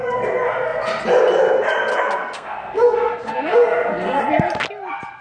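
Shelter dogs barking, yipping and howling in the kennel runs, several calls overlapping, with held howl-like notes up to a second long. There is a sharp knock about four and a half seconds in.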